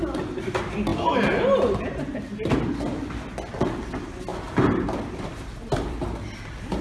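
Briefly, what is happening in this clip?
Thuds of taekwondo sparring, kicks landing on padded chest protectors and feet on foam mats. The thuds come irregularly.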